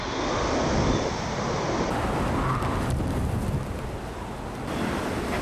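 Typhoon wind blowing in gusts with heavy driving rain, buffeting the microphone; it eases briefly about three and a half seconds in, then surges again.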